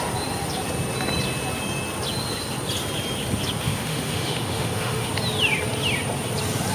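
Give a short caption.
Outdoor ambience: scattered short chirps and whistled calls, some sweeping quickly down in pitch, over a steady low hum and a faint high steady whine.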